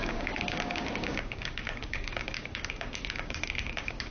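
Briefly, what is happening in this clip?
Typing on a Keychron Q8 Alice-layout mechanical keyboard: a quick, steady run of keystroke clicks.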